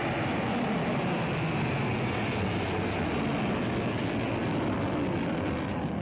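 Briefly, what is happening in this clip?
Shaheen-III ballistic missile's solid-fuel rocket motor firing at launch: a loud, steady rushing noise as it climbs away.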